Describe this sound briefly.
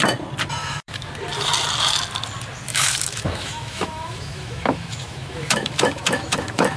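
A wooden pestle pounds repeatedly in a clay mortar, bruising and mixing a shredded green papaya salad.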